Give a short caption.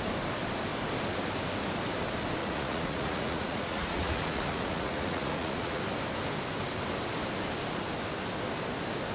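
Steady rush of ocean surf breaking over a reef, with a few brief surges along the way.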